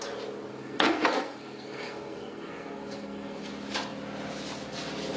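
Airplane flying over: a steady drone made of several even tones, getting slightly louder toward the end. A brief rustling knock about half a second in.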